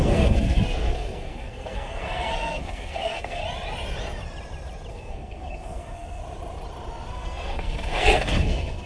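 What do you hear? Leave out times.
Brushless electric motor of an RC monster truck on a 6S lipo whining as it speeds up and slows in repeated bursts of throttle.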